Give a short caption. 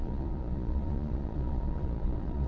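Steady in-flight cabin noise of an Airbus A321neo airliner: a deep, even rumble of engines and airflow with a thin steady whine above it.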